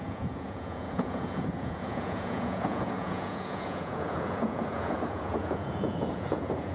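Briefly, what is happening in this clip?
Diesel freight train, a DD51 leading a pair of DF200 locomotives, running through a station while slowing: first the locomotives' engine drone as they pass.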